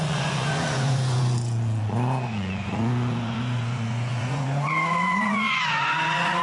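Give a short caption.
Ford Sierra rally car's engine revving hard under load, its pitch climbing and dropping again and again with gear changes and lifts as it drives up and past.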